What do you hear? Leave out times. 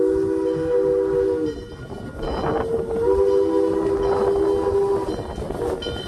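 Steam locomotive No. 2023 sounding its chime whistle, a chord of several steady notes, in long blasts.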